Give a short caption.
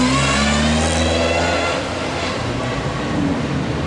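Historic rally cars driving past one after another, their engines revving and accelerating away.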